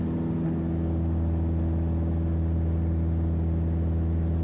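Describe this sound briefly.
Single-engine light aircraft's piston engine running steadily, laid onto the film as an added sound track.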